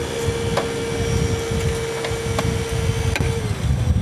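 A motor running with a steady hum that dips in pitch and stops about three and a half seconds in, over an uneven low rumble, with a few sharp metallic clicks.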